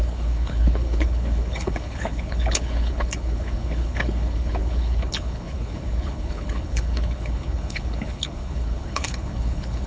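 A person chewing a mouthful of pizza, with small wet mouth clicks scattered irregularly, over a steady low hum.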